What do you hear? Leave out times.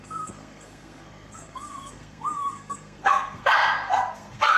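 Shih Tzu giving a few soft rising whines.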